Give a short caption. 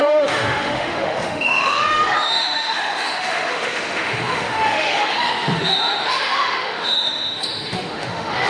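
Indoor volleyball rally on a hardwood gym court: the ball is hit repeatedly, sneakers squeak in short high tones, and voices call out, all echoing in the large hall.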